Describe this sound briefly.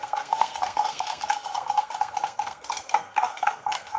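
An egg with a little tapioca starch being beaten fast in a small glass bowl.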